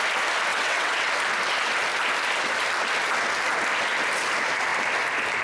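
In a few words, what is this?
applause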